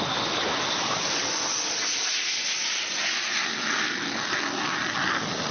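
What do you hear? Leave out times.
AMX attack jets' Rolls-Royce Spey turbofans running at takeoff power.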